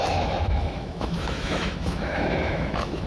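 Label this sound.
breath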